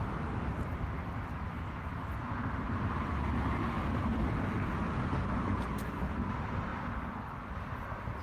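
Steady outdoor background rumble and hiss, swelling about halfway through and easing off near the end.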